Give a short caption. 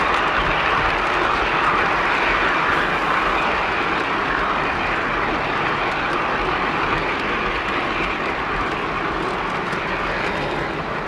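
Garden-scale model train running on its track, heard from a camera riding on it: a steady rushing noise of wheels rolling on the rails.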